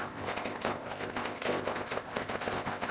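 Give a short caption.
Batteria alla bolognese: a long chain of firecrackers strung along a rope at ground level, going off in a rapid, unbroken rattle of bangs. It starts suddenly as the chain is lit.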